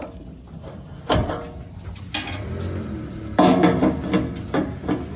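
A few sharp metallic clanks and clicks as the fuel cap comes off a backhoe's fuel tank and a diesel pump nozzle goes into the filler neck. The loudest clank comes about three and a half seconds in.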